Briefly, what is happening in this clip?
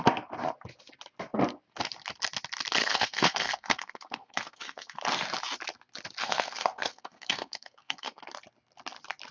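A cardboard trading-card box being handled and a foil card-pack wrapper crinkling and tearing open, in irregular crackly spells with short pauses.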